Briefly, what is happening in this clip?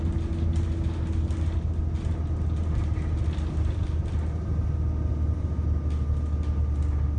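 ADL Enviro 400 double-decker bus heard from inside while driving: its diesel engine runs at a steady high rev with a faint whine, the bus stuck in limp mode so it labours along slowly on good revs.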